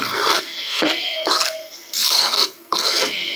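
A spoon stirring a thick, dough-like paste of powdered milk and milk in a bowl: repeated scraping strokes, with a sharp click of the spoon against the bowl about half a second in and again about two and a half seconds in.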